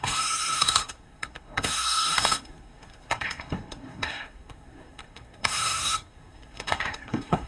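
Small electric screwdriver whirring in three short bursts, each under a second, backing out the screws that hold a laptop's CPU cooling unit. Light clicks and taps of the tool and screws come between the bursts.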